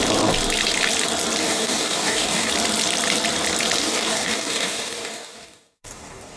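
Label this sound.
water tap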